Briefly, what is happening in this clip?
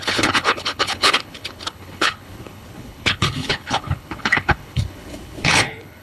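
Clicks, taps and rustles of a partly assembled Elenco FM-88K radio kit circuit board, fitted with capacitors and other components, being handled and turned over on the work mat.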